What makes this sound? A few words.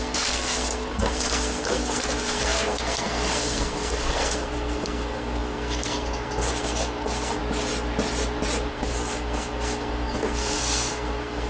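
packaging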